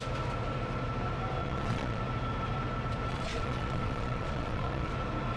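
A fire truck's engine running steadily close by: a continuous low drone with a constant high whine over it and a few faint clicks.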